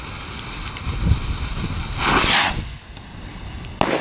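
Firework rocket's lit fuse hissing, then the rocket takes off with a loud whoosh about two and a half seconds in. A single sharp bang follows near the end.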